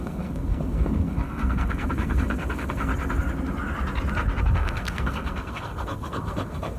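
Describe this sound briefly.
Black Labrador retriever panting steadily close up.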